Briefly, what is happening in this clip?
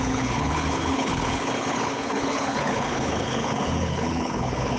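An electric food processor's motor running under load while it shreds peeled cassava fed down the feed tube. It makes a steady whine that dips and rises in pitch as the load changes.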